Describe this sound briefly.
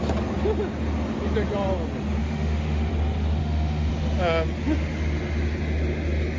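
Diesel engine idling with a steady low throb; faint voice-like sounds come and go over it.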